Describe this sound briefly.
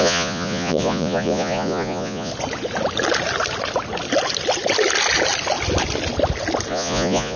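Shallow muddy water splashing and sloshing around a person wading and working through it by hand.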